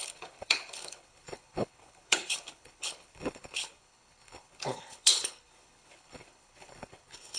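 Small metal parts of a motorcycle rear drum brake linkage clinking and scraping as the brake rod and its adjuster hardware are handled and refitted to the brake arm by hand: a string of short, irregular metallic clinks.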